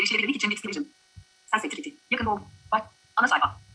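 Short, broken bursts of speech over a faint steady hum.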